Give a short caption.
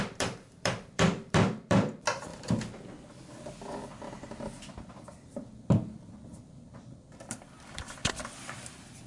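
A hammer tapping plastic wall anchors into the wall.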